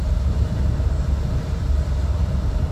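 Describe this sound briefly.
Road noise inside a car driving on a wet highway: a steady low rumble of tyres and engine under a faint hiss.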